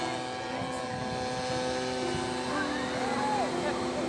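Engine and propeller of a homemade light aircraft droning steadily as it flies over the sea, with people's voices nearby.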